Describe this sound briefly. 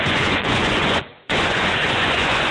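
Compressed-air blow gun hissing steadily as it blasts dirt off an RC model tracked loader.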